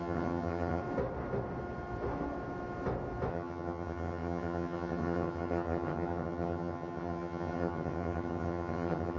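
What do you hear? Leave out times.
Deslagging (slag-skimming) machine working over a ladle of molten iron in a steelworks: a loud, steady machine hum of several steady tones over dense plant noise, with scattered knocks and scrapes as the skimmer blade works the slag.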